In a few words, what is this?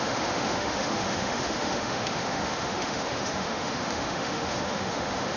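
rain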